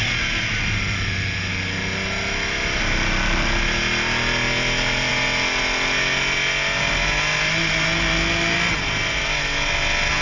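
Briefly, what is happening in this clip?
Porsche Cayman race car's engine at racing speed, repeatedly climbing in pitch and dropping back at each gear change, with stretches of falling pitch where it brakes and downshifts for corners. A steady rushing noise of wind and tyres runs underneath.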